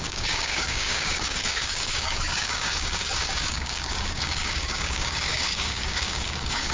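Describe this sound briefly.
Food being handled in a clear plastic glove: the glove crinkles and rustles steadily as ingredients are dropped into a bowl.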